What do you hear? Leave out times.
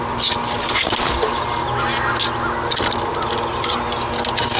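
Farm poultry calling: scattered short calls, some honks and quacks, over a steady low drone.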